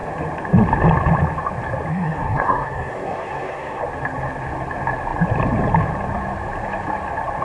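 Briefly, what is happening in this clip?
Underwater sound of a scuba diver breathing through a regulator.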